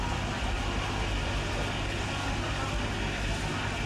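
Steady, fairly loud din of a busy street market, with a constant low traffic hum underneath.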